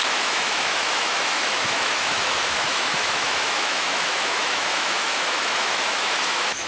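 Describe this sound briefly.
Steady rush of river water running over rocks.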